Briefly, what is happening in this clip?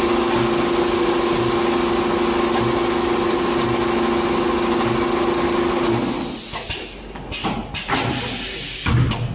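Multi-head computerised pattern sewing machine stitching leather: a steady machine hum with a high whine for a long stretch.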